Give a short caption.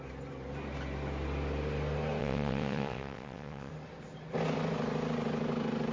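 Cummins N14 inline-six diesel in an International truck, heard from inside the cab while driving. The engine note drops away and comes back several times, as the driver shifts through a 13-speed transmission.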